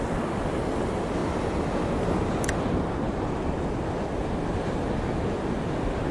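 Surf breaking and washing over jetty rocks, a steady rush of water with wind on the microphone, and one short click about two and a half seconds in.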